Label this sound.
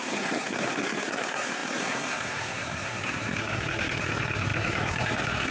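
tractor engine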